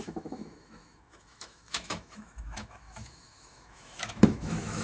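Plastic clicks and knocks from handling a Toyota Prius Gen 2 instrument cluster as its screen circuit board is lifted out of the housing. There are a few sharp clicks in the middle, with louder rubbing and knocking at the start and again near the end.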